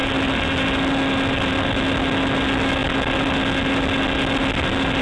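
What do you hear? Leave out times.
Motor and propeller of a radio-controlled model plane, heard through its onboard camera's microphone: a loud, steady hum at one pitch over a rush of air noise.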